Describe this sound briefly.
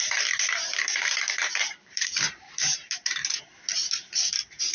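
Aerosol spray paint can hissing in short bursts.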